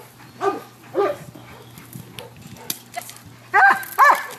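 A dog barking: two shorter, softer calls about a second in, then three loud barks in quick succession near the end.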